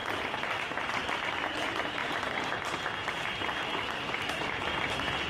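Large crowd applauding with dense, steady clapping, with a thin steady high tone underneath.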